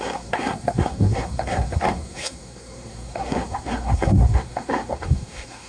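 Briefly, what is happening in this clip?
Small violin-maker's finger plane shaving the arch of a wooden violin plate, smoothing out high spots.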